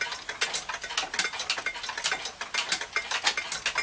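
Weight-driven pendulum wall clock in a rough cast aluminium case ticking, a fast run of sharp ticks that cuts off suddenly near the end.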